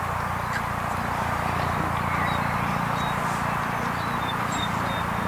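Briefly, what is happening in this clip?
Steady outdoor background noise on an open field.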